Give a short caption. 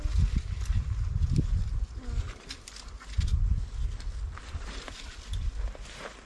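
Leafy branches rustling and twigs snapping as branches are picked up and propped against a tree trunk, over a low rumble of wind buffeting the microphone.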